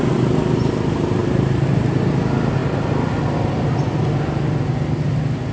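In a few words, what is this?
vehicle engine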